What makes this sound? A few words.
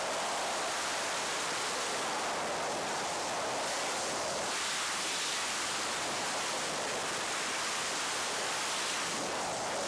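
wind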